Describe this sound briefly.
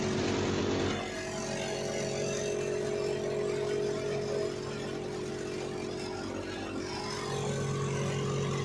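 Tractor-driven soybean thresher running steadily while threshing.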